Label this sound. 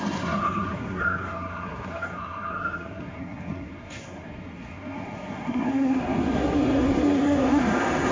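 garbage truck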